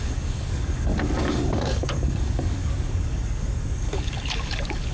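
A few short knocks and splashes at the side of a small boat as a hooked fish is brought alongside and netted, the sharpest about two seconds in, over a steady low rumble.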